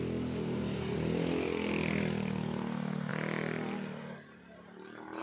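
Motorcycle tricycle engine running close by as it passes, then dropping away about three and a half seconds in.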